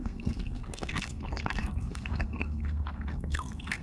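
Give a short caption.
Close-up eating sounds: crisp glutinous-rice sweet-and-sour pork (chapssal tangsuyuk) crunching and being chewed.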